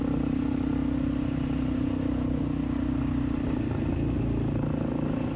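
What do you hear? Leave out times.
Dirt bike engine running steadily under way, its pitch dipping and picking up again several times as the rider eases off and back on the throttle.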